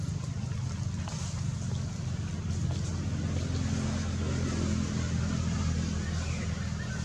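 A steady low drone, like a motor running at a distance, with an even hiss over it.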